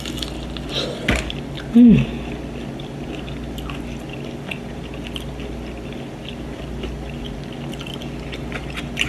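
A person chewing a bite of fried chicken wing with faint, scattered wet clicks, and a short vocal sound about two seconds in.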